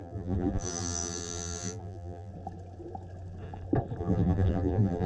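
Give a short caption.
A scuba diver breathing through a regulator underwater.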